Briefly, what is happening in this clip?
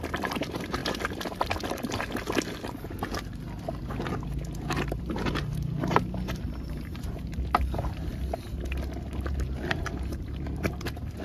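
Wooden spatula stirring hareesa, a wheat and beef porridge, in a large aluminium pot: liquid sloshing and bubbling, with small scrapes and taps of the spatula against the pot.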